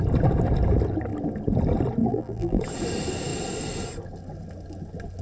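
Scuba diver breathing through a regulator underwater: a bubbling rumble of exhaled air, then a hiss of about a second, with a thin whistle in it, as the next breath is drawn a little past the middle.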